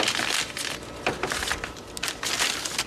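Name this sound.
packaging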